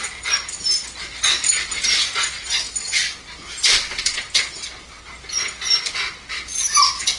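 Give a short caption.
Husky-type dogs making short yips and whines.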